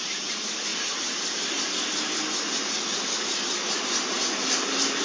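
Steady background traffic noise, with a rapid pulsing high buzz that grows stronger in the second half and a faint low hum coming in twice.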